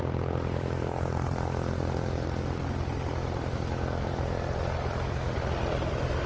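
Twin-engine turboprop airliner in flight, its propellers giving a steady low drone.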